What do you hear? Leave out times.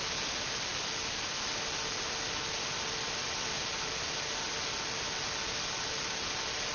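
Loud, steady static hiss with nothing else in it, the noise of a corrupted digital recording.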